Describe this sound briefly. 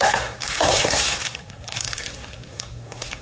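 Handling clicks and knocks as the battery is fitted.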